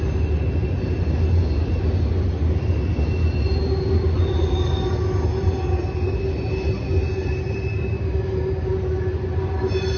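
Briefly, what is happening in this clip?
Norfolk Southern train cars rolling past, a steady low rumble with wheels squealing in several high pitches that come and go.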